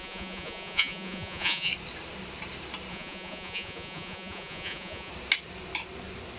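A metal spoon clinking and scraping against plates as rice is scooped, a handful of separate sharp clinks, with a steady low hum behind.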